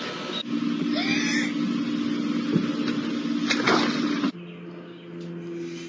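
Soundtrack of children's home-recorded video clips played over a video call. A child's spoken line ends, then the sound changes abruptly at two edit cuts to background hiss with a steady low hum and a single knock.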